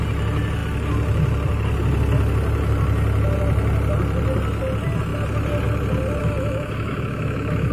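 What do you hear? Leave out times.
Powertrac 439 tractor's three-cylinder diesel engine running steadily under load as it pulls a trolley heaped with clay.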